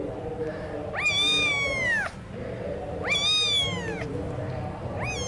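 Kittens meowing for milk: two long, high-pitched meows that each rise and then fall, about a second in and three seconds in, and a third beginning near the end.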